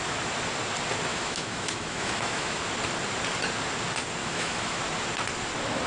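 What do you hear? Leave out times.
Shallow rocky river flowing over a small cascade.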